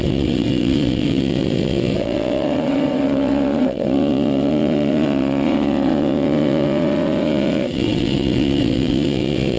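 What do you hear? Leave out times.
Ducati V-twin motorcycle engine at track pace, heard from onboard. It holds high revs with a couple of steps in pitch at gear changes.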